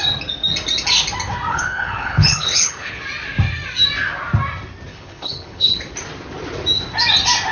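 A flock of caged lovebirds chirping and squawking in many short, sharp calls, with wings flapping and a few dull thumps.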